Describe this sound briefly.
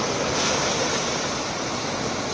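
Ocean surf breaking and washing up a sandy beach.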